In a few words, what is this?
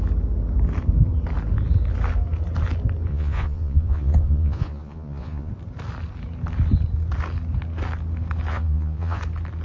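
footsteps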